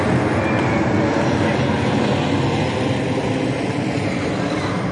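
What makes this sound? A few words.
engine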